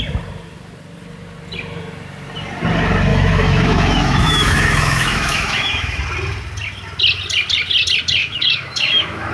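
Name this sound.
budgerigar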